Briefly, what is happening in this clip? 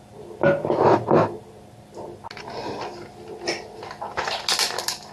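Scattered kitchen handling noises: a few knocks from a spoon stirring a sticky marshmallow and popcorn mix in a glass bowl.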